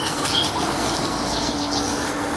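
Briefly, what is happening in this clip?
Birds chirping in the background of a garden, with a couple of light clicks of motorcycle brake caliper parts being handled and fitted together.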